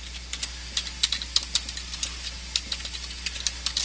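Computer keyboard being typed on, keys clicking in an irregular run of keystrokes over a steady low hum.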